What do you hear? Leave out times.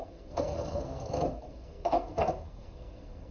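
Sandpaper held against a PVC sleeve on the spinning wheel of an electric drift trike, a steady loud rasping sanding sound over the motor.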